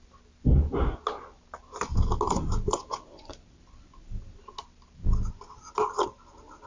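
Cardstock being handled: a paper handle strip bent and pressed onto a small paper bag, rustling and crinkling in short bursts, with a sharp click about six seconds in.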